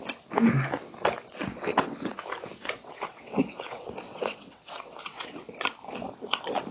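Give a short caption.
Two people eating pani puri close to the microphone: crisp puri shells crunching as they are bitten, with wet chewing, in an irregular run of crunches.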